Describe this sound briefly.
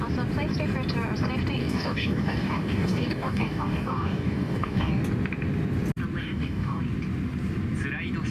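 Cabin crew PA announcement spoken over the steady low hum of an Airbus A350-900 cabin at the gate.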